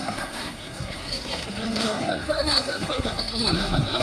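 Workers' voices talking at a distance, with occasional knocks of shovels and hoes digging into soil.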